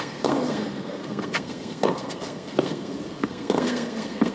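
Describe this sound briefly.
Tennis rally on a clay court.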